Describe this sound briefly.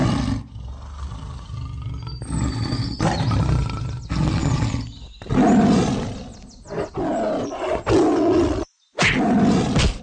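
A tiger roaring, several roars one after another with short breaks between them.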